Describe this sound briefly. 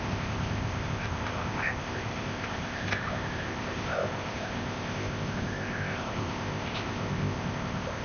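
Loud, even hiss and rumble on the audio track of an old Sony skip-field videotape.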